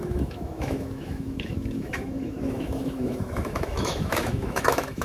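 Skateboard wheels rolling on a concrete bowl, a steady rumble as the skater carves, with a few sharp clacks of the board near the end.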